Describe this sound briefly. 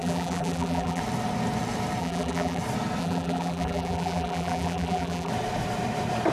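Steady mechanical hum with a constant whine, typical of a kitchen range-hood fan running over the stove.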